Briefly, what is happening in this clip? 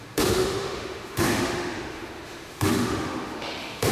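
Light air volleyball being struck back and forth by hand: about nine sharp slaps at irregular spacing, each echoing in the hall.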